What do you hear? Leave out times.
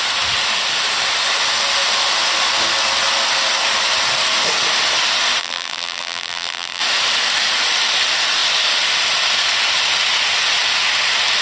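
HO scale model trains running along sectional track: a steady rolling hiss of small wheels on rails and the whir of the locomotive motors.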